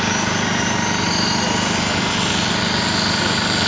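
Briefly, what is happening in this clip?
Electric RC helicopter's rotor blades buzzing with a fast, steady chop as it flies stunts.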